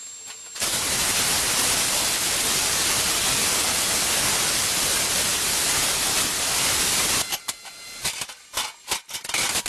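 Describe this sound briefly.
Hypertherm handheld plasma cutter cutting steel plate: a loud, steady hiss that starts and stops several times, with short breaks between cuts and some crackly, broken stretches.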